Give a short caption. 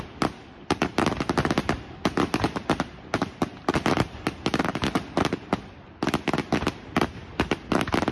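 Aerial firework shells exploding. First two separate loud bangs.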